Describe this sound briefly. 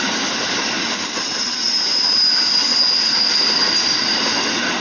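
Grain train hopper wagons rolling past on steel wheels, with a steady rattle and rumble. Over it, the wheels squeal in long, high-pitched notes that slide slightly in pitch and come and go.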